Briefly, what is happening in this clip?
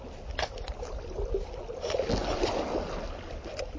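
River water sloshing and splashing around an angler wading in a shallow river.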